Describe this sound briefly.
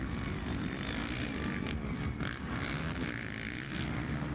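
Motocross bikes' engines running and revving around a dirt track, their pitch rising and falling as the riders accelerate and back off.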